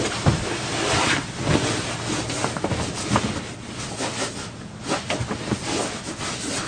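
A person shifting and rolling over on upholstered bed cushions: irregular rustling and shuffling of body and clothing against the cushions, with small knocks, busier in the first half and gradually fading.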